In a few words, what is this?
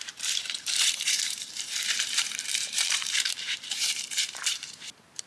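crumpling material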